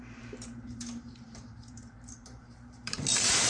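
Knitting machine carriage pushed across the needle bed twice in quick succession near the end, a loud rushing clatter of the needles each way, after a few faint clicks of hand work on the needles.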